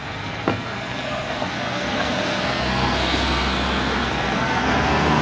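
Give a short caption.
A road vehicle driving past close by.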